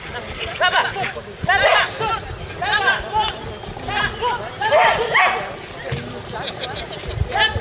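A handler's short shouted commands, about one a second, directing a dog round an agility course.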